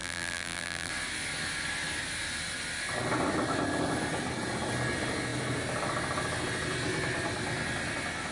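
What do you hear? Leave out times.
A wood-cutting multi-blade saw machine and its conveyor motors running with a steady high whine.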